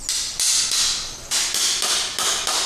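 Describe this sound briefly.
Hand-tool work.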